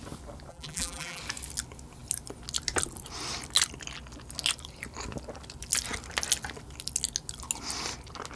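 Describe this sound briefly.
Close-miked eating: steady chewing and crunching, a dense run of small crunches and mouth clicks.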